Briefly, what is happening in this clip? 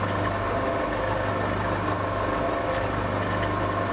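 Milling machine running steadily as a freshly sharpened endmill cuts a step into a metal block: a steady motor hum with the cutting noise of the endmill in the metal.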